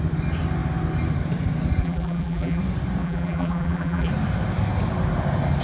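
A steady low engine rumble, even throughout, with no single event standing out.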